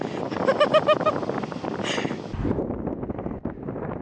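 Surf and wind noise on an open beach, with a short run of laughter about a second in. About two and a half seconds in it cuts to heavier, duller wind buffeting the microphone.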